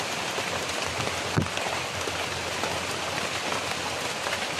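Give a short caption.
Steady rain falling on the leaves of dense tropical undergrowth.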